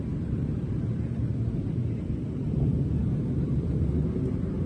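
Motorcycle engines idling, a steady low rumble with no revving.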